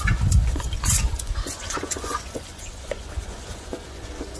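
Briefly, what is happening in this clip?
Muscovy ducks splashing and dabbling in a shallow tub of water, with small clicks and drips.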